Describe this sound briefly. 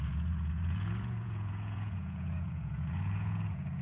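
Jeep Wrangler's engine revving up and down as it crawls over rough, muddy off-road ground, its note rising and falling again and again.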